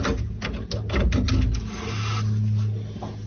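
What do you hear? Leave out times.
A small screwdriver clicking and scraping on the screws and plastic front cover of a Bambu Lab X1C print head as the two head screws are backed out. Scattered sharp clicks and rubbing play over a steady low hum.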